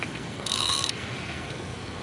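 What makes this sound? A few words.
fishing reel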